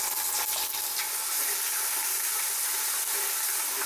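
Ginger-garlic paste and whole spices sizzling in hot oil, with a few sharp crackles in the first second, then a steady hiss.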